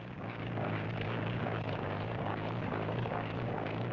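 Propeller airplane's piston engine running steadily: a low droning hum over rough engine and propeller noise. It cuts in abruptly and swells to full level within about a second.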